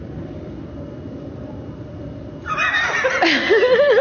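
A low, steady background noise, then men laughing loudly, starting about two and a half seconds in.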